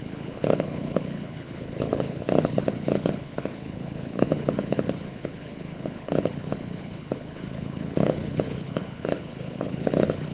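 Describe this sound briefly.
Domestic cat purring steadily while being stroked on the head.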